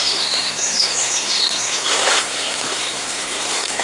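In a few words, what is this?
birds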